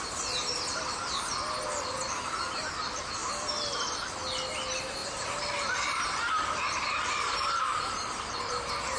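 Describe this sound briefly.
Busy tropical rainforest dawn chorus: many birds chirping, whistling and calling over one another.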